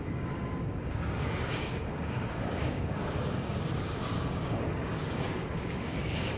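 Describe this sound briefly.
Freight train of covered hoppers and tank cars rolling slowly past, its steel wheels giving a steady low rumble on the rails.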